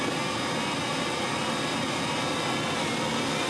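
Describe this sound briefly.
Steady rush of air past the canopy of a Schleicher ASW-15b glider in flight, heard from inside the cockpit, with no engine. A faint tone wavers slowly up and down in pitch underneath.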